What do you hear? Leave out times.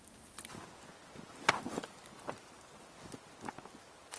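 Gear being packed into a canvas backpack: scattered clicks and knocks.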